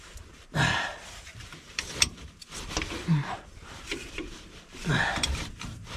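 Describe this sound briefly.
Hands threading a hydraulic hose fitting onto a Cat 320C excavator's hydraulic block: scattered small metal clicks and rubbing, with a few brief low vocal sounds between them.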